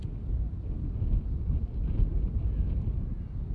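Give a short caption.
Wind buffeting the microphone throughout.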